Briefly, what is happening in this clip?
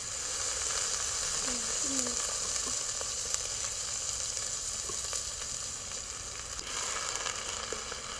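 Chopped onions sizzling as they start to fry in hot cooking oil in a metal pot.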